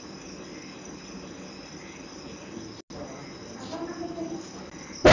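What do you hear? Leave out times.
Dog barking in alarm.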